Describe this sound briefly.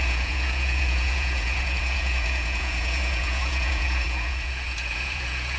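Fishing boat's engine running steadily under way, a deep, even hum.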